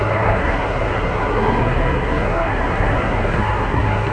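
Fire truck's engine running at a steady speed, a constant drone with a low rumble.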